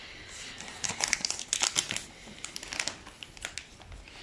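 Foil booster pack wrapper crinkling faintly as it is handled, in irregular small crackles.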